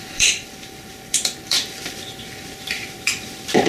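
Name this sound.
pliers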